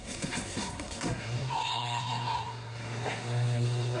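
A car pulling away: its engine runs with a steady low hum from about a second in, with a brief high whine in the middle and a couple of sharp clunks.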